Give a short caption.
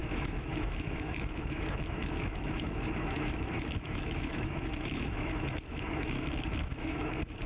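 Steady wind rushing over the microphone of a handlebar-mounted camera on a moving road bike, mixed with the rumble of tyres rolling on coarse chip-seal pavement.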